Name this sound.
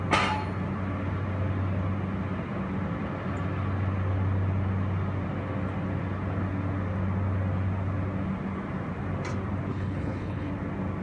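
machine hum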